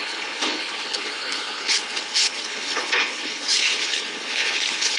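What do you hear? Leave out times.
Scattered sharp clicks and knocks from a ratchet strap being handled and run over two paddle boards in a pickup truck bed, its hook and buckle knocking against the truck and boards.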